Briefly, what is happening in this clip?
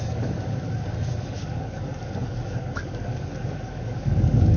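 Steady low rumble of a car driving.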